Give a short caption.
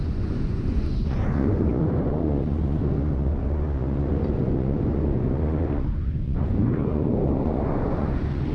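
Wind from the flight's airspeed buffeting an action camera's microphone, a loud, steady rumble that eases briefly a couple of times.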